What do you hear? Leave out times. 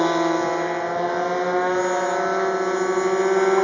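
Small engine and propeller of a radio-controlled model aeroplane running at high throttle, a steady buzz whose pitch slowly wanders.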